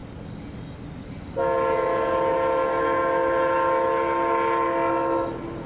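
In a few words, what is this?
train horn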